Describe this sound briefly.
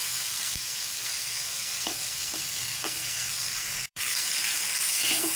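Aromatics and sliced chillies stir-frying in hot oil in a wok: a steady sizzle, with a metal spatula scraping and clicking against the pan.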